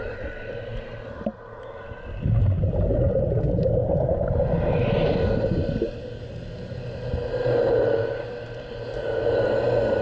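Remora hull-cleaning machine running underwater with its head working against a boat hull: a steady, slightly wavering motor hum over low rumbling scrubbing noise, swelling louder several times.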